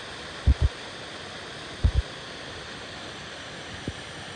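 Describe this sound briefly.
Steady rushing of waterfalls pouring down a canyon wall into a river.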